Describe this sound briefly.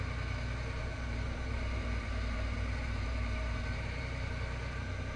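John Deere tractor's diesel engine running steadily as the tractor drives, heard close from the hood.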